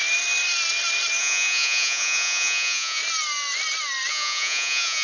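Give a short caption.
Angle grinder with a sanding disc whining as it grinds a small piece of wood, its pitch dipping under load.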